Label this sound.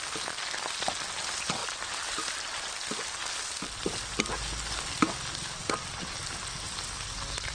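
frying food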